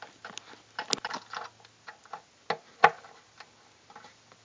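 Speaker wire being handled at a subwoofer terminal: a scatter of small clicks and rustles, with two sharp clicks, the louder one about three seconds in.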